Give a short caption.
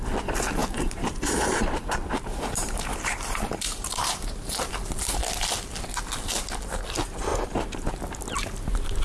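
Close-miked eating of instant noodles.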